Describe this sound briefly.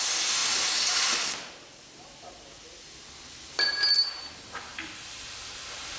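Plasma cutter cutting through a metal bar.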